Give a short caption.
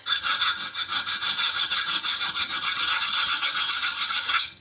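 Small steel lock and key parts being worked by hand on a steel bench: scattered sharp metallic clicks and taps.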